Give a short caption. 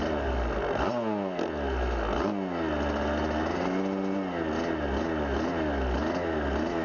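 KTM motocross bike engine heard up close from the onboard camera, revving up and down repeatedly with its pitch rising and falling.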